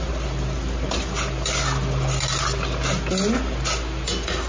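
A metal utensil clinking and scraping against a stainless-steel cooking pot: a sharp clink about a second in, a couple of quick clinks with scraping in the middle, and two more clinks near the end.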